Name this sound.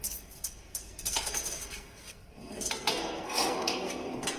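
tumbler lid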